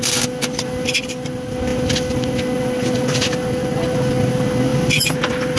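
Stick-welding arc crackling briefly at the start as a steel rod is tacked onto a frame, then a few sharp clinks of steel rods being handled and set in place, over a steady hum.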